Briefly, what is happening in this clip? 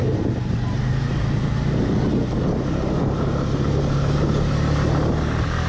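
Motor scooter engine running steadily while riding, with heavy wind rush on the microphone.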